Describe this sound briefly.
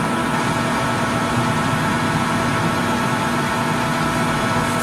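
Metal lathe running at a steady speed with the barrel spinning in its chuck, a constant motor and gear hum.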